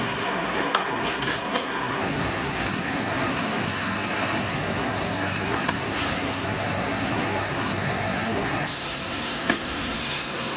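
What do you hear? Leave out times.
Shoe-factory machinery running: a steady mechanical hum with a few held tones that changes abruptly several times.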